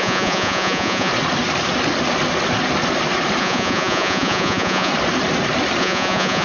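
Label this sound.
stream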